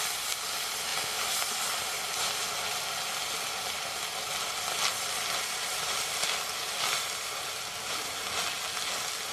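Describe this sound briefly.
Moths frying in oil in a pan over a wood fire, a steady sizzle throughout.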